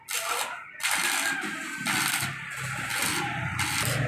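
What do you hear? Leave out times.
Electric arc welding: steel scrollwork being tack-welded to a gate frame, the arc crackling in several short runs broken by brief pauses.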